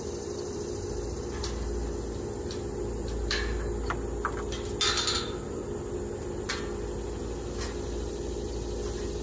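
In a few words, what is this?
dishes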